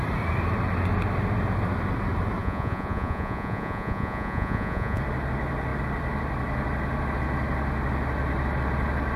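BDZ series 77 narrow-gauge diesel locomotive's engine running with a steady low hum, its pitch shifting about three and a half seconds in.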